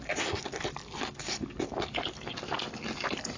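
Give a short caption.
Close-miked chewing and biting of a bacon cheeseburger: mouth sounds with many short, irregular clicks and snaps, with no talking.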